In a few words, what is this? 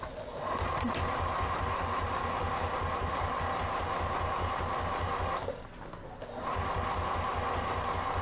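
sewing machine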